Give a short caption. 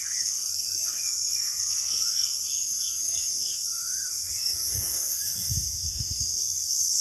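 Early-morning farmland chorus.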